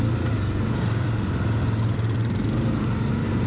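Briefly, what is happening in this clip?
Quad (ATV) engine running loud and steady while being ridden off-road, its note rising and falling with the throttle.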